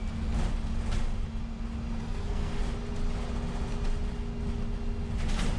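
Alexander Dennis Enviro400 City double-decker bus heard from inside the upper deck while driving: a steady low engine and drivetrain rumble with a constant hum. A few short knocks or rattles cut through, the loudest near the end.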